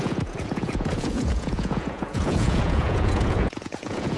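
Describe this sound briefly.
Blank rifle and machine-gun fire, shots crackling and overlapping in a continuous fusillade.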